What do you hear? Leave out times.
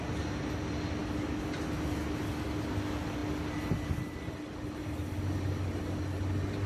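City street traffic: a steady low rumble of car engines and tyres.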